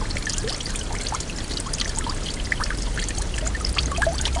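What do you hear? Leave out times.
Water trickling steadily, with a continuous patter of small irregular splashes and drips over a low rumble.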